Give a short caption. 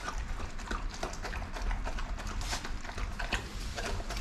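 A golden retriever eating spaghetti with tomato and beef sauce from a stainless-steel bowl on a tile floor. Steady, irregular clicks and smacks of its mouth and the bowl as it gulps the food down fast.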